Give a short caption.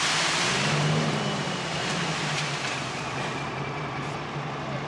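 Diesel dump truck's engine running and revving up several times as the truck moves into place and raises its bed.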